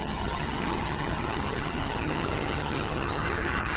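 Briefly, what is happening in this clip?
Zongo Falls, a large waterfall, rushing and crashing into its gorge.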